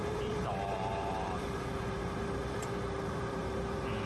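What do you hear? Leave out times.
Caterpillar hydraulic excavator running while it digs.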